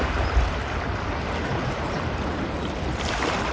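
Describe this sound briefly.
Calm sea lapping and washing around low rocks at the shoreline, a steady wash of water.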